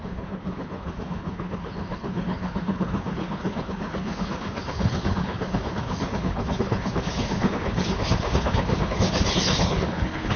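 LMS Ivatt Class 2MT tank locomotive No. 41312 approaching with its train, still out of sight: a fast, even rhythmic beat that grows steadily louder.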